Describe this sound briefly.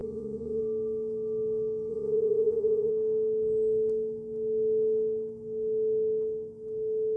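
Several singing bowls ringing together in long, sustained, pure tones.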